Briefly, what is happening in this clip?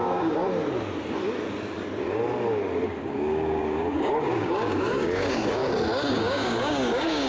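Several motorcycles, dirt bikes and sport bikes among them, revving in traffic, their engine pitch rising and falling again and again.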